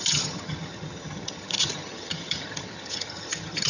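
Metal tweezers and adhesive tape being worked off a circuit board: a handful of sharp, separate clicks a second or two apart, with fainter small ticks and crinkles between them.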